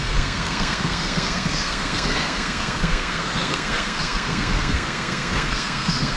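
Small forest birds calling with short, high chirps that come in quick little runs, over a steady hiss of outdoor air through the trees. A few soft footsteps thud on the bridge's wooden deck.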